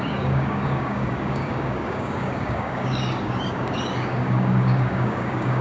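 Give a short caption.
Outdoor riverside park ambience.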